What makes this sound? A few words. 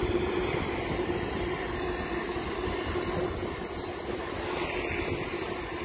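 freight train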